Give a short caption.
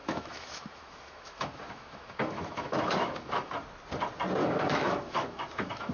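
Objects being handled: a run of knocks, scrapes and rustles.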